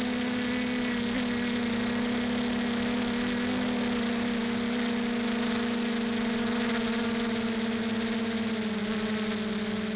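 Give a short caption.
Onboard sound of a small drone's motors and propellers.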